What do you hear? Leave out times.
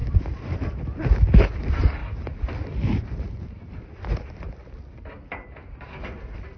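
Wind buffeting an action camera's microphone as a low, steady rumble. Irregular knocks and clicks come from the camera being handled and bumped as it moves, with a brief murmured voice now and then.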